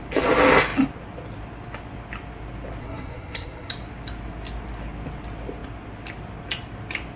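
A person slurping udon noodles from spicy stir-fried sundae: one short slurp, then a longer, louder one ending about a second in. Then quiet chewing with scattered soft, wet mouth clicks.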